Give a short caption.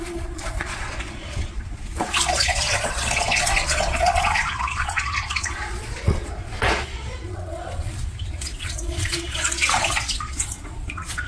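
Water running from a kitchen tap onto greens in a plastic colander over a metal sink, with splashing and dripping.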